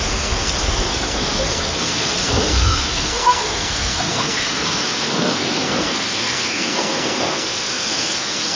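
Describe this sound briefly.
Compressed-air paint spray gun with a gravity-feed cup hissing steadily as it sprays paint.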